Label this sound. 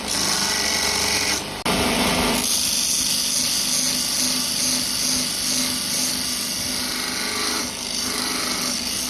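belt grinder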